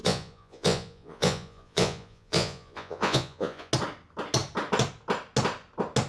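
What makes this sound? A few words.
hammer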